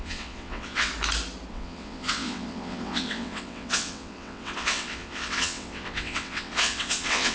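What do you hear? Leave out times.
A thin clear plastic fruit clamshell container crackling and clicking as hands open and handle it. The clicks come in irregular clusters throughout.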